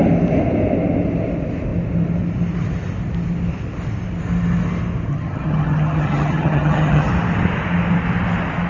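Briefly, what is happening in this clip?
Freight cars rolling slowly past on the rails during switching, with a steady low hum throughout and swells of rolling and wheel noise that come and go as the cars pass.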